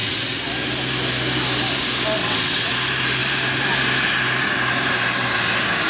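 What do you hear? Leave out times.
Diesel engine of an Allis-Chalmers pulling tractor running flat out under load as it drags the weight-transfer sled, a loud steady drone.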